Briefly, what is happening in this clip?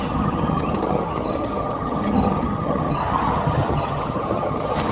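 Tropical rainforest insect chorus: a steady high-pitched drone.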